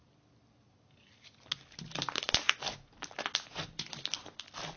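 Thick purple jelly cube slime with glitter being squished and kneaded by hand, giving rapid irregular crackles and pops that start about one and a half seconds in after a near-silent stretch.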